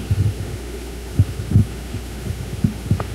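Handling noise from a live handheld microphone being carried and set into the clip on its stand: irregular dull thumps and rubs, with a sharper click a little over two and a half seconds in. The low rumble cuts off just before the end.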